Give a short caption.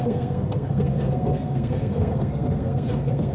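Loaded narrow-gauge sugarcane wagons rolling slowly across a level crossing, a steady rumble with scattered sharp clicks of wheels on the rail joints, heard from inside a car waiting at the crossing.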